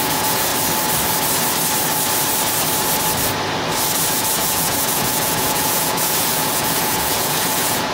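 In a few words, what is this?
rubbing on paper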